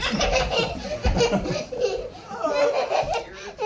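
A toddler laughing hysterically in repeated bursts, with a soft low thump about a second in.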